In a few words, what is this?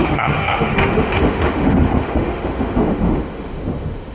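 thunderstorm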